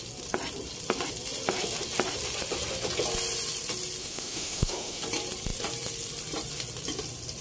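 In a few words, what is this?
frying oil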